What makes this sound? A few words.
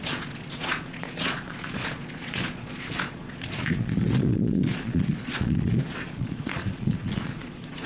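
footsteps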